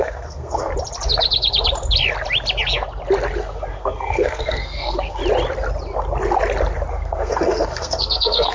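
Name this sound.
bird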